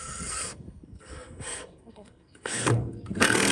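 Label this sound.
cordless drill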